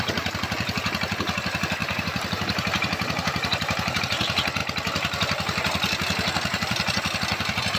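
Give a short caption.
Two-wheel power tiller's single-cylinder diesel engine running steadily under load, with a rapid, even firing beat, as its rotary tines churn wet paddy mud.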